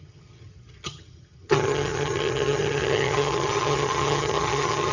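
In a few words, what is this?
electric mixer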